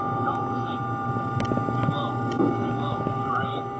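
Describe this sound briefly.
Cockpit voice recorder audio from a C-5 Galaxy on a failing approach: a steady cockpit hum with two steady tones running through it and occasional clicks, growing gradually louder.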